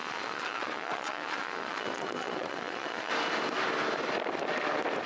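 Metra diesel locomotive working under throttle, a steady engine and train noise with faint steady tones on top; the locomotive is visibly smoking from its exhaust.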